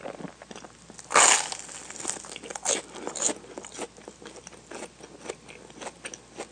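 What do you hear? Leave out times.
Close-miked chewing of crisp toasted sandwich bread: a steady run of small crunches.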